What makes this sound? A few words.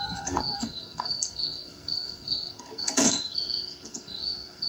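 cricket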